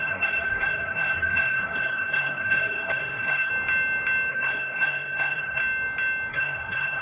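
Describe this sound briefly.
A Pacific Surfliner cab car's K5LA five-chime air horn sounding a crossing signal as the train approaches.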